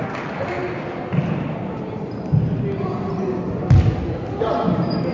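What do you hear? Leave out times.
A basketball bounced on a wooden sports-hall floor.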